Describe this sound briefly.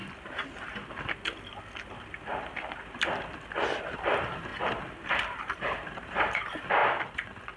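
Eating sounds from a mukbang: chewing and wet mouth clicks, with fingers mixing rice on a steel plate, as a string of short irregular clicks and smacks.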